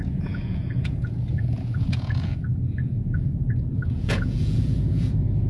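Car turning at low speed, heard from inside the cabin: a steady low engine and tyre rumble, with the turn signal ticking about three times a second until about four seconds in. A single sharp knock comes a little after four seconds.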